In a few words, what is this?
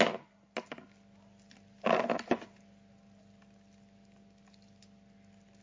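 slime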